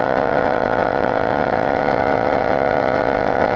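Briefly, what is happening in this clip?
Supercharged inboard engine of an open hot boat running steadily under way at speed.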